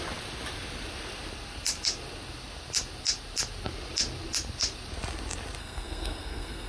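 Oxford heated-grip controller's push buttons clicking under a thumb, about nine quick presses over roughly three seconds, stepping the grip heat setting.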